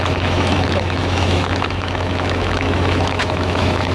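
Heavy rain falling, with a dense hiss and many sharp drop hits close to the microphone.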